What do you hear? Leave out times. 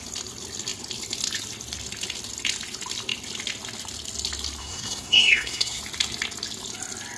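A caged green parakeet giving a few short, gliding squawks, four in all.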